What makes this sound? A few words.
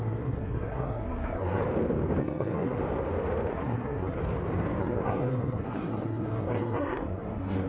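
jet aircraft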